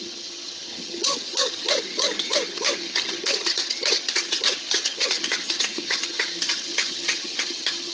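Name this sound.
clapping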